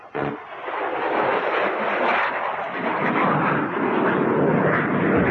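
Loud, steady jet noise from a Panavia Tornado's RB199 turbofan engines as the jet makes a low pass over the range. The sound briefly drops away under half a second in, then holds steady.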